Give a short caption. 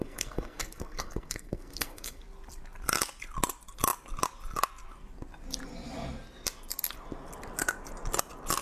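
Eating crab close to the microphone: shell cracking and crunching, with chewing and sucking mouth sounds, as meat is picked out of the shell and legs are bitten and sucked. Many sharp, irregular clicks and crackles.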